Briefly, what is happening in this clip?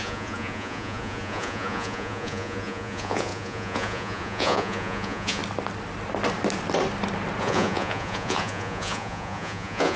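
Footsteps and light knocks around a car.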